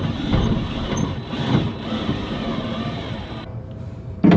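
Black & Decker 12-volt cordless drill driver driving bolts, its motor whirring in short bursts, with the loudest burst near the end.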